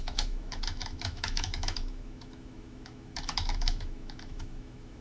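Typing on a computer keyboard in two quick bursts of keystrokes, the second starting about three seconds in.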